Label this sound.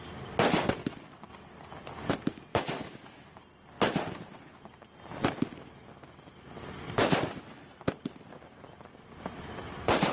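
fireworks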